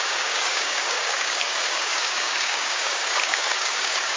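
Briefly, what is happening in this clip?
Steady rain falling, an even hiss of many small drops with faint individual drop ticks throughout.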